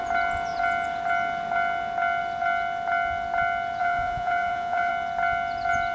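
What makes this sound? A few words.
level crossing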